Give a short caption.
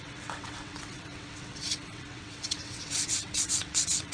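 Sanding sponge rubbed in short quick strokes over a small plastic model kit part, taking off the sprue nibs.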